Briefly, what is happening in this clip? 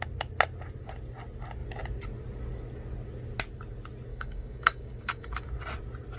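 Scattered light metallic clicks and taps of a precision screwdriver, tiny screws and a thin metal cover plate being worked loose inside an opened iPhone 8.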